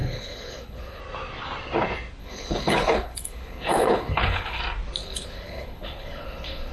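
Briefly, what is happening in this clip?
Metal clinks and knocks from a car seat frame and steel swivel base being handled and shifted into place.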